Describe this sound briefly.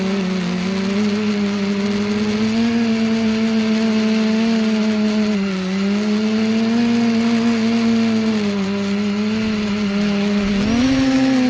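Electric multicopter motors and propellers running close to the onboard keychain camera, a steady whir whose pitch rises and falls with the throttle.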